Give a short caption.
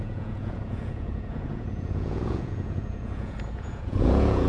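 Suzuki V-Strom adventure motorcycle's V-twin engine heard from the rider's seat, revving up and down again and again as the throttle is worked.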